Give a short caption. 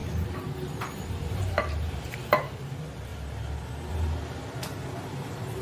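Wooden rolling pin rolling out ragi roti dough on a bare countertop: a low, uneven rolling rumble, with scattered sharp clicks and knocks as the pin and hands move on the counter.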